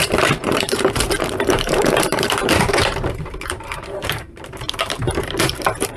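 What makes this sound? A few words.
plastic packaging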